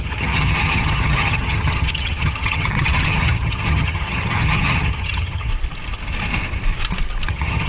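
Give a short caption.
Mountain bike descending a rough dirt trail: wind rushing over the microphone, with tyre noise and frequent knocks and rattles from the bike over bumps.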